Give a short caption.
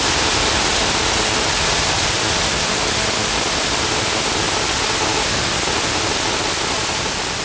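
A low steady hum.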